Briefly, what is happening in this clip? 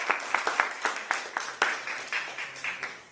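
Audience applauding.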